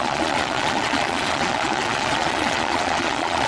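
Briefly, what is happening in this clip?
Shallow stream rushing and splashing over rocks in small rapids, a steady, even flow of water.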